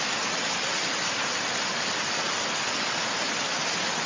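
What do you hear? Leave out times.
Waterfall: a steady, unbroken rush of falling water, bright and hissy with little deep rumble.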